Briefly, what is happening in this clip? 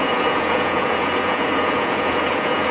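Metal lathe running with the tool cutting a small metal workpiece.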